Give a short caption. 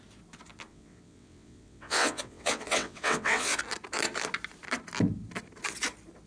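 Liquid-filled rubber balloon rubbed and squeezed in the hands, giving scattered short squeaks and scrapes.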